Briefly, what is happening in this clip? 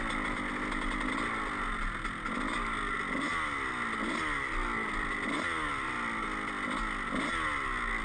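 Honda CR125 two-stroke dirt bike engine, heard from the bike itself while riding a rough trail.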